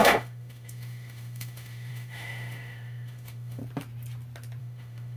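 Handling noise in a small room: a short loud rustling knock at the start, then a few faint clicks over a steady low hum.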